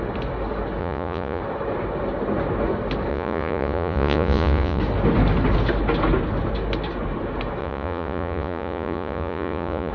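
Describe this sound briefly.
Passenger train (VIA Rail's The Canadian) rolling along the track, heard from inside the passenger car.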